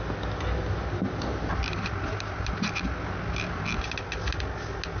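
Hard plastic parts of a motorcycle tail light assembly knocking and clicking as they are handled on a wooden table: one sharp knock a little over a second in, then a run of small sharp clicks.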